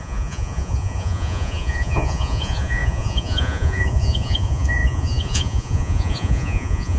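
Small birds chirping short, repeated high notes over a low, steady rumble.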